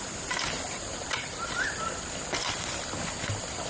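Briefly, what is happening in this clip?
Insects shrilling steadily in a high, even tone.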